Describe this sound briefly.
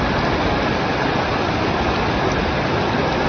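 Rocky creek rushing over boulders and small rapids, a steady, even roar of water, with a few brief low thumps over it.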